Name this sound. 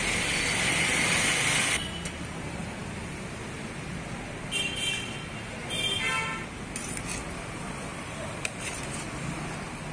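traffic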